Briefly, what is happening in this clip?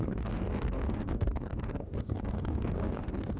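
Wind buffeting the microphone of a camera carried on a moving vehicle: a loud low rumble with rapid crackling gusts.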